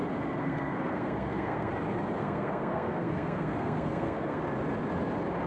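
Airbus A321 jet engines at take-off thrust during the climb-out: a steady, loud roar with a faint whine that slowly falls in pitch.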